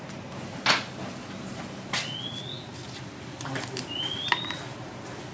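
A bird's rising whistled chirp, heard twice about two seconds apart, each opening with a short click. There is a single sharp knock about a second in.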